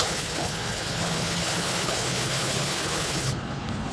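Hot oil sizzling steadily around medu vadas (urad dal fritters) deep-frying in a pan, stopping shortly before the end.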